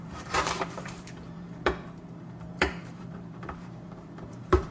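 Masking tape being peeled off the edge of a freshly painted plastic car grille: a rasping rip in the first second, then three sharp clicks spaced through the rest, over a steady low hum.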